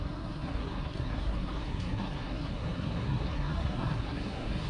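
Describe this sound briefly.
Small motorcycle engine running steadily while riding down a rough dirt track, with a few sharp knocks from the bike jolting over the ground.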